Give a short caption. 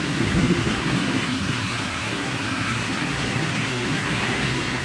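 Heavy tropical rain falling steadily on a tiled roof and wet street, an even hiss.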